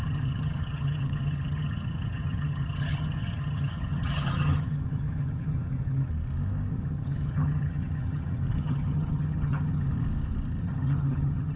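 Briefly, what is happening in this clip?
A junk race car's engine idling and running at low speed, heard from inside the stripped-out car as a steady deep rumble.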